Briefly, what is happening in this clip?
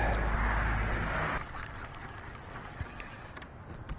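Passing road traffic.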